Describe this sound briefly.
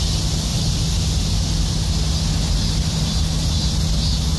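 Steady high-pitched outdoor insect chorus, a continuous hiss with a faint pulsing, over a steady low hum.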